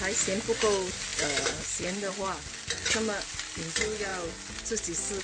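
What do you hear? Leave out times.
Metal spatula repeatedly scraping and knocking against a stainless steel wok as fried rice is tossed, with squeaky rasping scrapes over the sizzle of the frying rice.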